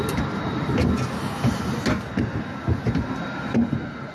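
Footsteps thumping and clanking irregularly on metal aircraft boarding stairs, the loudest knock near the end, over a steady mechanical hum.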